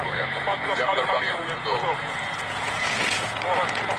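A man's voice talking over a steady background din of a crowd, with a short burst of noise about three seconds in.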